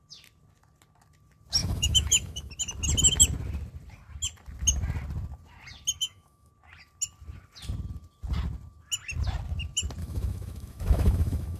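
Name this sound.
starling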